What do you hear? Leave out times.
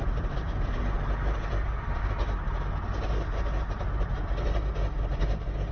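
Steady wind rumble on an action camera's microphone while riding a bicycle at speed, mixed with tyre and road noise.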